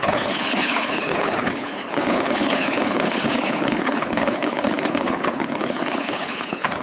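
Aerial fireworks display: shells bursting overhead in a dense barrage of crackling pops and bangs, growing louder about two seconds in.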